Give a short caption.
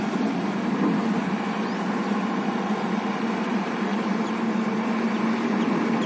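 JCB JS140 tracked excavator's diesel engine running steadily as the machine levers itself on its boom and bucket at the edge of a flatbed truck.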